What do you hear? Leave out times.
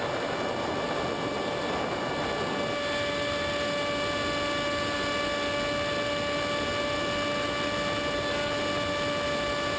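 Multiplex EZ Star model plane's electric motor and propeller running steadily in flight, a droning whine over wind noise, heard from a camera on the plane.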